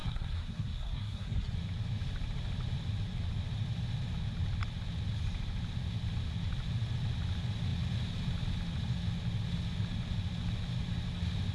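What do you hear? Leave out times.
A car driving along a highway, heard from inside the cabin: a steady low rumble of engine and road noise.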